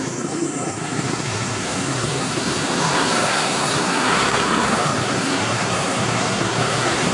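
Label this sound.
motor hum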